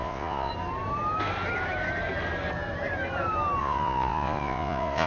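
Several fire truck sirens wailing at once, each sweeping slowly up and down in pitch and overlapping one another, over a steady low engine rumble. A brief hiss about a second in, and a sharp knock near the end.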